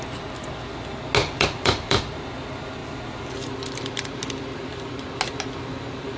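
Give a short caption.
Sharp clicks and taps of a utensil against dishes while a bowl of shaved ice is being topped, in short runs.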